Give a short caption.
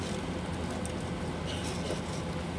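Airbus A321 cabin noise during taxi, heard from a window seat over the wing: the jet engines running at low thrust as a steady low hum with a faint steady tone, and scattered light clicks on top.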